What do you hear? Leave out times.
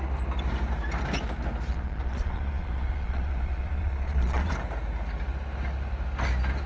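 Bulldozer's diesel engine running steadily at working revs.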